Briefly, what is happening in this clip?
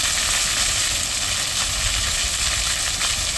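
Floor fountain's water jets splashing onto paving stones, a steady hiss of spray that fades as the jets shrink.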